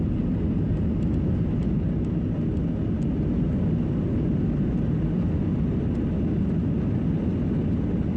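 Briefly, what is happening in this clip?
Airbus A320 cabin noise through a landing.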